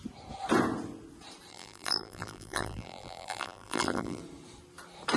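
Steel control levers on a homemade ride-on mini tractor being worked by hand, clanking five times with a short metallic ring after the louder knocks. The loudest clank comes about four seconds in.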